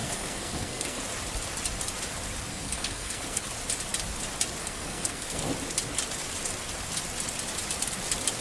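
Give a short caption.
Steady heavy rain hissing down, with rolls of thunder underneath.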